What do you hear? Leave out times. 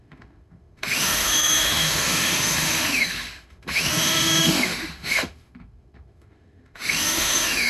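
Cordless drill run in short bursts into a wooden 2x4 block: five separate runs, each spinning up to a steady whine and winding down, the pitch sagging briefly under load in one of them.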